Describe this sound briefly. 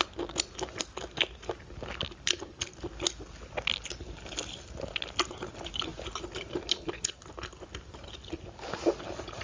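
Close-miked eating of braised lamb leg: biting the meat, tearing it from the bone and chewing, with many short sharp clicks throughout.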